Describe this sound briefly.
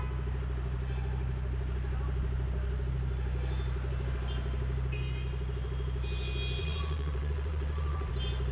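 Motorcycle and car engines idling in stopped city traffic: a steady, even low rumble with no revving. Several short high-pitched toots sound over it now and then.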